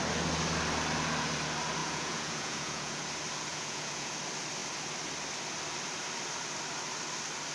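Seasonal waterfall running down a karst limestone rock face: steady rushing and splashing water.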